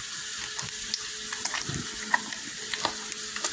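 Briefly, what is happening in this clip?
Turkey bacon frying in hot grease in a skillet: a steady sizzling crackle, with a few sharp knocks of a utensil against the pan.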